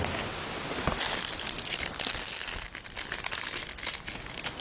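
Crinkling rustle of a pink felt coin purse with an organza ribbon bow being handled and set down on a tabletop, in a cluster of bursts from about one to three seconds in and fainter ones after.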